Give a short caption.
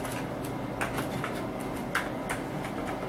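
Typing on the Amiga 500's built-in keyboard: irregular runs of keystroke clicks as a chat message is typed out, over a steady low hum.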